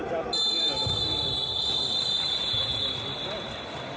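A referee's whistle in one long, high, steady blast. It starts suddenly about half a second in and fades out over about three seconds, over crowd chatter with a couple of dull ball thuds.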